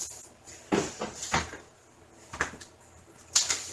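Handling noise from a stiff white mat board and a diamond painting canvas being shifted on a tabletop: about five short rustles and scrapes, the last one, near the end, the loudest.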